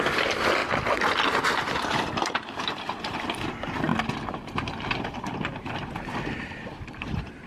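Suzuki Jimny's tyres crunching slowly over loose rock and gravel, with many stones clicking and knocking. It is loudest in the first three seconds and fades after that.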